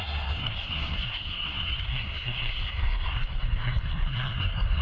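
Jet engines of an Airbus A320-family airliner at take-off power as it lifts off, a steady high whine over a low rumble.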